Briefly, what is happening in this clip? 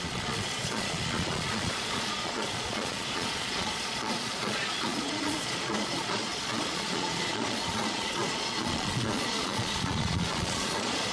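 BR Standard Class 9F 2-10-0 steam locomotive no. 92212 approaching, with a steady steam hiss and soft exhaust chuffs, growing louder as it draws near.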